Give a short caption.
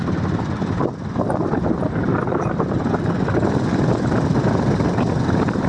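Motorcycle riding along, its engine mixed with a steady rush of wind on the microphone.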